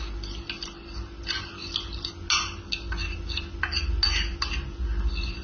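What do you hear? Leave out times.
Metal spoon stirring and scraping a thick spice-and-lemon marinating paste in a small ceramic dish, with irregular clinks and scrapes of the spoon against the dish.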